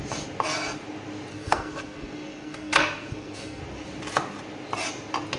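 Chef's knife cutting shallots into chunks on a plastic cutting board: about eight irregularly spaced knocks of the blade against the board.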